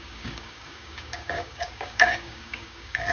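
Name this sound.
clicks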